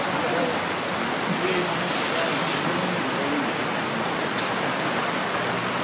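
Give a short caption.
Steady rain falling, an even hiss.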